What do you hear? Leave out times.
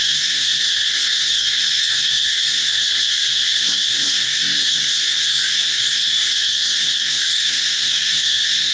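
Steady, high-pitched drone of an insect chorus that never varies or breaks.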